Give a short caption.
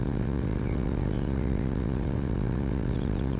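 Steady electrical hum of many evenly spaced tones from the nest box camera's audio.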